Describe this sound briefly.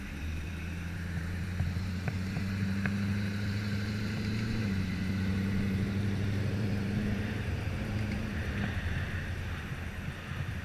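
Motorcycle engine pulling away from a stop, its pitch rising as it accelerates.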